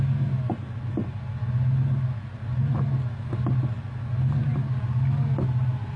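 Jeep Grand Cherokee WJ engine revving in repeated surges, roughly once a second, as the throttle is worked off-road. Several sharp knocks sound over it.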